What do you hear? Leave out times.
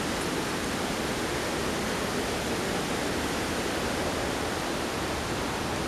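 Steady rush of a waterfall, an even, unbroken roar of falling water.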